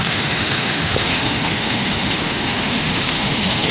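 Steady rush of a fast-flowing river.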